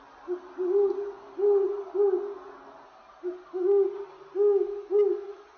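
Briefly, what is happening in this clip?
Owl hooting: a series of short, low hoots, mostly in twos and threes, over a faint background hiss.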